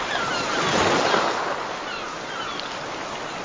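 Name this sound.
ocean waves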